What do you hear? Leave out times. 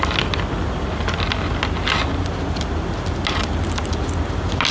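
A small bunch of metal keys on a ring with a car key fob, clinking and jangling against a tabletop as ringneck parakeets pick it up and pass it between their beaks. The clinks come in short scattered bursts.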